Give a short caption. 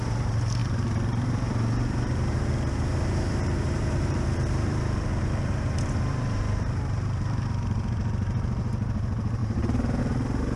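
Yamaha Kodiak ATV's single-cylinder four-stroke engine running under load on a muddy trail.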